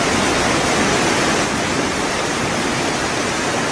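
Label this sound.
noise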